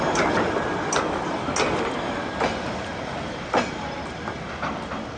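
Goods train of wagons with a brake van at the rear rolling away along the track: its wheels click over the rail joints about once a second, getting fainter as the train draws off.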